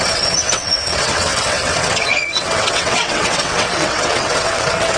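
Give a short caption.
Old farm tractor's engine running steadily as the tractor, fitted with polygonal frame wheels, creeps up onto a trailer, with a few short high squeaks over it.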